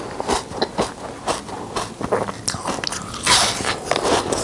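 Ice crunching and cracking between the teeth as a slab of frozen ice-tray ice is bitten and chewed, picked up close by a lapel microphone. It is a quick run of sharp cracks, with the loudest crunch of bites about three and a half seconds in.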